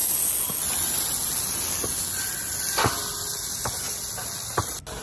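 Water spraying from a garden hose's metal spray nozzle, a steady hiss as the jet strikes the wet ground and then a horse's coat; the hiss eases about a second in. A short sharp knock about three seconds in, and another near the end.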